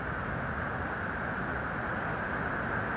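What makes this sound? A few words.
rushing water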